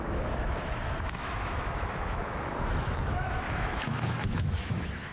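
Ice hockey skates scraping and carving on the ice under a steady low rumble of wind on the microphone, with a few sharp clacks of stick and puck against the boards about four and a half seconds in.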